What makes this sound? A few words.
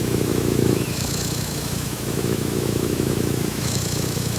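cat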